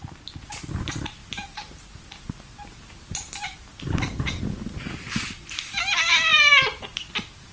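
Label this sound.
cat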